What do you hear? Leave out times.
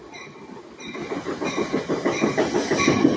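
NJ Transit train running in alongside the platform.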